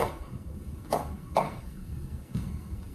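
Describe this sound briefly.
About five short, faint knocks and clicks at irregular intervals over a low steady room hum.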